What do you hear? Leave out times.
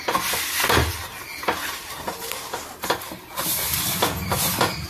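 Hand mixing and rubbing crumbly flour dough in a steel bowl, with scattered light clicks and knocks against the steel.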